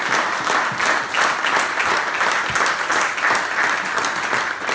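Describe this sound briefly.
Audience applauding, with one pair of hands clapping close to the microphone.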